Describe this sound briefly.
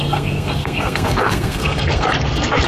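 Husky whining and yipping excitedly, with short high calls coming again and again.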